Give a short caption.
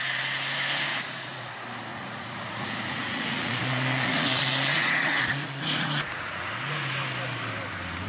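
A rally car's engine at full stage pace, its revs climbing and dropping again and again through gear changes, growing louder as the car approaches.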